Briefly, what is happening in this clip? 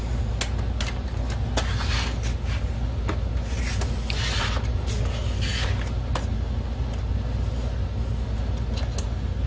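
Scattered clicks, taps and short scrapes of the plastic housing and circuit boards of an Optoma HD20 DLP projector being handled and fitted together, over a steady low hum.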